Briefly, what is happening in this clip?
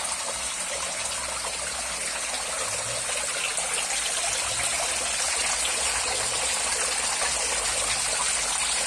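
Water splashing and trickling steadily in a small, densely stocked concrete catfish pond, its surface stirred by the crowded catfish.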